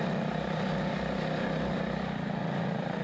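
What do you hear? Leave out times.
A homemade dual-engine go-kart's pair of 212cc Tillotson single-cylinder engines running steadily under load as the kart drives along a dirt trail.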